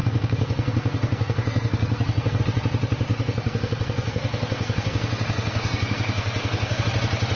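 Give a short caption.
Ducati Diavel's V-twin engine idling steadily.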